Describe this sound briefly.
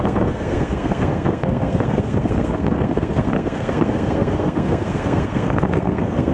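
Tatra T3 tram running along the line: a steady, loud rumble of wheels on rails and running gear, with wind noise on the microphone.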